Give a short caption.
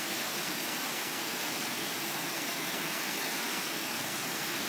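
Water from a small man-made waterfall rushing steadily down a rocky channel, an even, unbroken splashing hiss.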